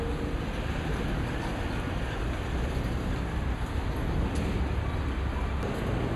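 Steady road traffic noise on a wide city street, with a strong low rumble of passing vehicles.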